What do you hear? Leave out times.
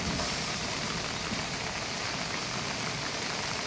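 Steady rushing noise of a flood-swollen river running high and fast, mixed with heavy rain.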